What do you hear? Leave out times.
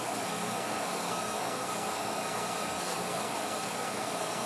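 Vertical milling machine running a 3/16-inch end mill through the final pass of the extractor slot in a Sako rifle bolt: a loud, steady machining noise with a high whine. The whine falls in pitch.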